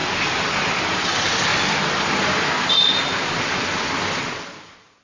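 Street traffic: a steady wash of passing vehicle engines and road noise, with two short high-pitched sounds, one near the start and a louder one about two and a half seconds in. The sound fades out to silence about four and a half seconds in.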